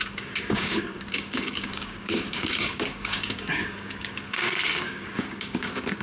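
Cardboard product box being handled and picked open at its end flap, a run of sharp clicks and scratchy scrapes of fingers and a snap-off utility knife on the cardboard.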